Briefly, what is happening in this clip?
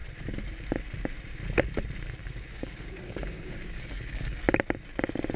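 Wind rumbling on the microphone under constant, irregular rattling and crackling from wheels rolling and scraping over pavement on a drift-trike run. No engine is heard.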